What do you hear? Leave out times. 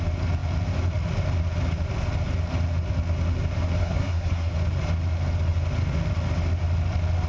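Kitfox light aircraft's engine and propeller running steadily in flight, a constant low drone with no change in power.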